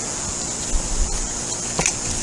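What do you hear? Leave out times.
Garden clippers snipping through sweet potato vines.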